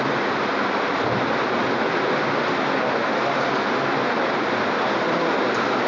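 Steady, even hiss of background noise at a constant level, with no distinct events in it.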